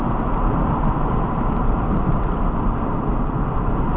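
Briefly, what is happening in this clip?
Steady road noise of a car driving at freeway speed, heard from inside the cabin: an even low rumble of engine and tyres.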